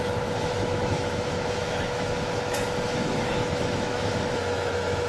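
Steady mechanical hum of a running motor, one constant pitch over a low rumble, with a single sharp click about two and a half seconds in.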